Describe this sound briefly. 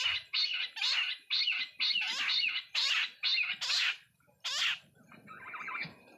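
Bush quail calling.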